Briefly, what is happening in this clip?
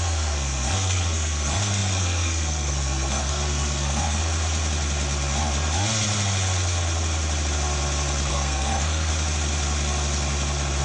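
McCulloch Mac 3516 45 cc two-stroke chainsaw running on the bench after a carb and fuel-line rebuild.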